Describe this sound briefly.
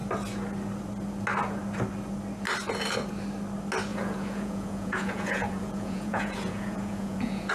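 A utensil knocking and scraping against a mixing bowl while stirring thin, fermented rice batter to break up lumps.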